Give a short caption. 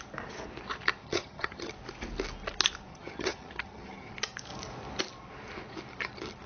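Close-miked chewing and wet mouth smacks from eating crab meat and crab fat in Cajun sauce, heard as an irregular run of sharp clicks.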